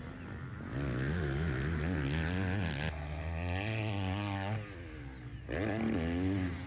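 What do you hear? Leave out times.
Motocross bike riding around the track, its pitch rising and falling again and again as it accelerates and backs off.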